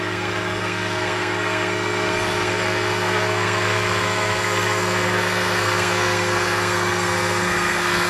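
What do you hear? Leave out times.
Dominator gyroplane's engine and pusher propeller running at high power, growing steadily louder as it comes closer.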